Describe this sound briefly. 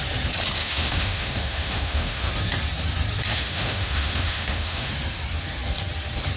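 Steady low rumble of wind on the microphone, with a few sharp clicks.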